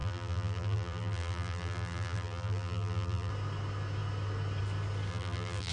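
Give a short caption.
1970s Coronet woodworking lathe running steadily with a low motor hum as an ash blank spins. A few brief scrapes come as lines are marked on the spinning wood.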